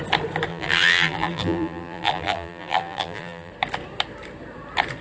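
Toy RC off-road car being tested after its steering repair: a brief whir of its small steering motor about half a second in, then scattered light plastic clicks and taps as the car and remote are handled. The steering works again now that the steering motor's gear has been pressed back into mesh.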